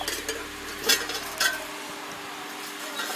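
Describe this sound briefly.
Steel cookware being handled around a clay wood-fired stove: a few light metal clinks.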